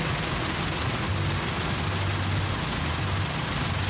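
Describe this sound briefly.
Motorcycle and truck engines idling in stopped traffic at a red light, a steady low rumble.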